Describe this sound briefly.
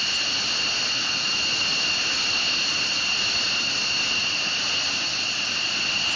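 F-15C Eagles' Pratt & Whitney F100 turbofan engines running on the ground at low power: a steady, loud roar with a high, even whine on two pitches.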